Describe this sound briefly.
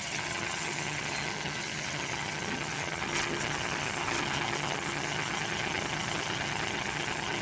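New Holland 480 (Fiat-type) tractor's three-cylinder diesel engine working hard to haul a sand-loaded trolley out of deep sand, the front wheels lifting under the strain.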